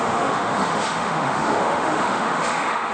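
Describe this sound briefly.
Steady ice-rink game noise: skates scraping the ice and distant voices across the arena, with a few faint clicks.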